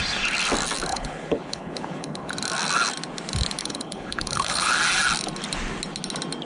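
Spinning fishing reel being cranked in three short spells with scattered clicks, winding in line against a hooked fish.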